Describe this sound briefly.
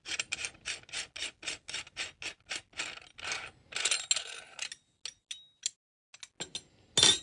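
Threaded brass end cap of a Monarch 400 amp renewable cartridge fuse being unscrewed by hand.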